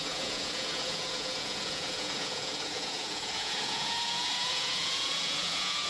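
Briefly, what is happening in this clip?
Electric motorcycle's drive motor whining as the rear wheel spins up off the ground.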